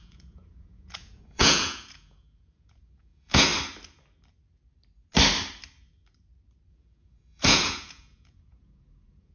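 Wingun 2.5-inch gas-powered BB revolver firing: a sharp shot right at the start, then four more about two seconds apart, each with a short echo.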